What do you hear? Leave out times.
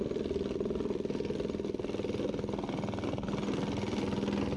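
Power hammer running steadily, rapidly striking a sheet-metal panel over a high-crown, nylon-topped lower die while the panel is moved about beneath it, with a constant machine hum.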